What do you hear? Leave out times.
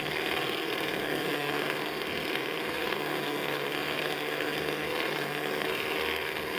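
Miniature four-cylinder four-stroke petrol engine running at a steady speed.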